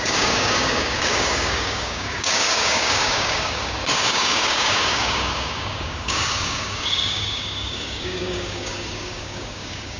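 Badminton racket striking a shuttlecock in a large echoing sports hall: five sharp hits about one to two seconds apart, each ringing on in the hall's echo, the fourth, about three and a half seconds in, the loudest.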